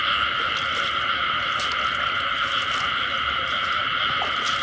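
Dense chorus of many frogs calling steadily without a break, with a few faint clicks mixed in.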